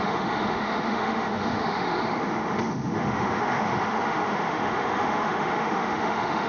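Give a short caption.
Gas blowtorch burning with a steady hiss, its flame held on the rusted steel of a moped fuel tank to heat the metal before the solder will flow.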